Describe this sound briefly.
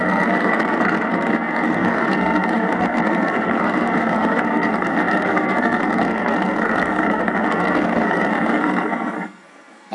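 Needle-electrode EMG signal played through the EMG machine's loudspeaker: a loud, dense, continuous crackle of many motor-unit discharges, like the full interference pattern of a maximal contraction but arising as spontaneous activity.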